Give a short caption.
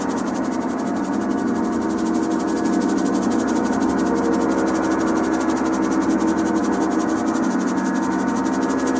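A large gong and singing bowls ringing together in a dense wash of sustained, overlapping tones.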